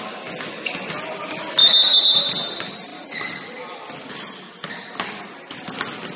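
A shrill tone about a second long, starting about one and a half seconds in and dying away in the hall's echo, is a game signal at a basketball game. Knocks and voices echo in the gym around it.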